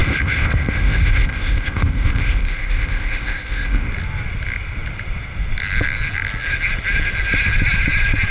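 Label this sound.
fishing reel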